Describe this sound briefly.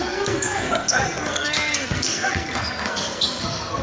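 Basketball game sounds on a hardwood gym court: the ball bouncing and hitting hands in irregular thuds, sneakers squeaking in quick high squeals, and players and spectators calling out in the background.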